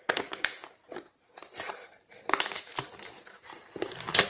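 Foil-lined paper wrapper of a packet of wine gums crinkling and tearing as hands pull it open, in irregular crackles that come thicker in the second half.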